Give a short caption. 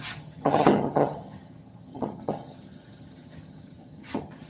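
Stainless-steel slotted spatula scraping and knocking on a non-stick pan while a chapati fries in ghee, over faint sizzling. The spatula sounds come in short scattered strokes.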